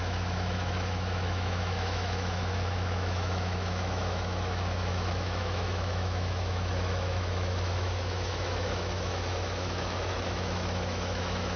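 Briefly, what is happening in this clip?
MARC commuter train's diesel locomotive engine running with a steady deep drone, mixed with rumble from the train.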